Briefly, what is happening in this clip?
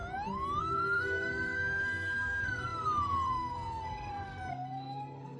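Ambulance siren wailing.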